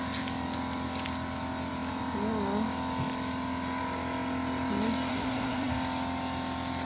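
A steady mechanical hum, several constant tones over a low, even noise, like a motor running without change.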